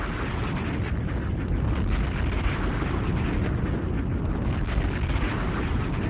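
Crowd noise from packed gymnasium bleachers, heard as a loud, steady, distorted roar with no clear voices.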